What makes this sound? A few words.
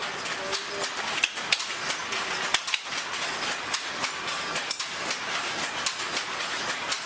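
hand loom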